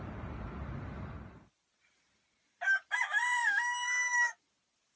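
Steady car-cabin road noise that cuts off abruptly about one and a half seconds in. After a short silence a rooster crows once, loudly: a short opening note, then a long held note with a brief dip in pitch.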